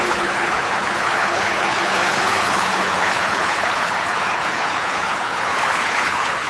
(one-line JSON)
{"title": "101 Freeway, downtown Los Angeles", "date": "2010-10-21 12:30:00", "description": "freeway, traffic, Los Angeles, auto, downtown", "latitude": "34.06", "longitude": "-118.24", "altitude": "92", "timezone": "America/Los_Angeles"}